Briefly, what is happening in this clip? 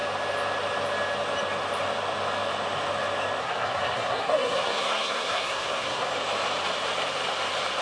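Morbark Model 30RXL wood chipper running under load, its engine and the chipping of logs making a loud, steady mechanical noise.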